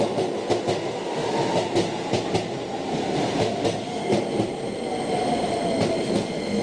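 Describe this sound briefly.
Keisei electric commuter train pulling in and braking: its motors whine, falling in pitch as it slows, and the wheels click over the rail joints.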